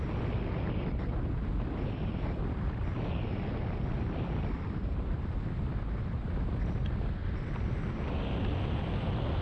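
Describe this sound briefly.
Wind buffeting the microphone of a skydiver descending under an open parachute canopy.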